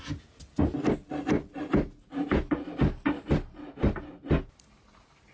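About a dozen sharp knocks, roughly two a second, as the wooden handle is driven into the eye of the steel hammer head, each knock followed by a short ringing note. The knocking stops near the end.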